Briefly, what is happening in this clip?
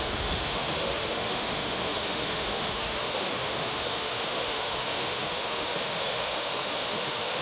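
Gyojataki waterfall and the river above it: a steady rush of water pouring over the rock ledge and flowing through the rocky channel.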